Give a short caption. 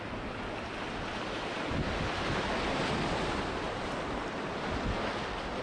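River water rushing over shallow rapids around a kayak, with wind rumbling on the microphone in low thumps.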